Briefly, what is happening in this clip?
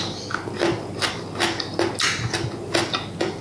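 A person chewing a mouthful of bread sandwich with egg, cheese and tomato.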